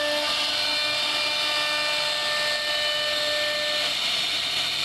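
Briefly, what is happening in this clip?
CNC router spindle cutting into a wooden board, a steady high-pitched hiss.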